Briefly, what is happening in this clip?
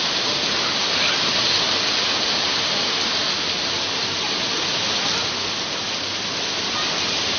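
Steady rain falling onto a waterlogged paved courtyard, with drops splashing into standing puddles.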